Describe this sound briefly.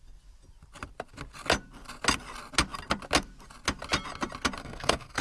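A tool knocking and rattling against metal deep in the engine bay of a 2003 Mercury Grand Marquis, striking down at the starter of a car that won't crank, where the owner suspects the starter has failed.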